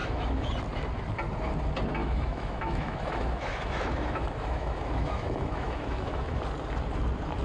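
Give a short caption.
Steady low rumble of wind buffeting the microphone, with scattered clicks and knocks throughout.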